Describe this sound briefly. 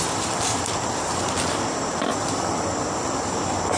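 A steady high insect drone in the background, broken by a few sharp clicks and knocks from plastic tubing and fittings being handled.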